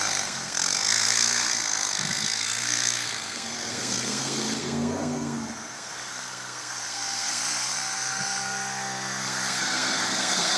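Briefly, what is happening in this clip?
Polaris Sportsman ACE UTV engine revving up and down again and again as it spins through deep snow, its pitch rising and falling with each burst of throttle.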